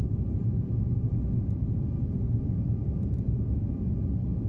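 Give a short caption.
Cabin noise of an Embraer 190 on its takeoff roll and climb-out: its two GE CF34-10E turbofans at takeoff thrust, a loud steady low rumble with faint steady whine tones above it, heard from inside the cabin.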